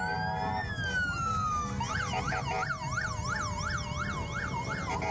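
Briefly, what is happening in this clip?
Police motorcycle sirens sounding. First a slow rising-and-falling wail.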